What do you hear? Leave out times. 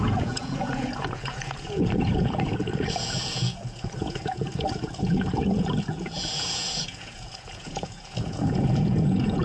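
Scuba diver breathing through a regulator underwater.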